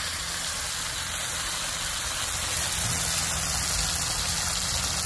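Corn tortillas dipped in red chile sauce sizzling in a little oil on a hot griddle (comal): a steady, even hiss.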